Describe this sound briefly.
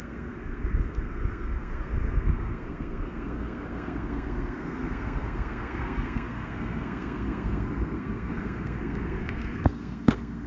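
Outdoor background noise.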